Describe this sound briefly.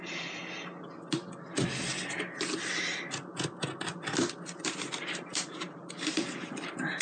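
Packing tape on a cardboard shipping box being slit and scraped open with a thin blade.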